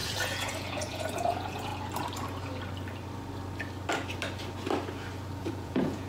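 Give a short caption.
A drink being poured into a container.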